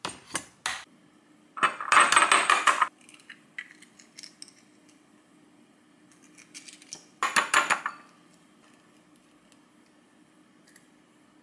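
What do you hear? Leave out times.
Kitchen sounds in short cuts.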